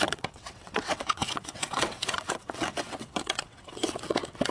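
Scissors snipping thin clear plastic packaging, with the plastic crinkling and crackling as it is worked loose by hand from a cardboard toy box: a run of irregular short snips and crackles.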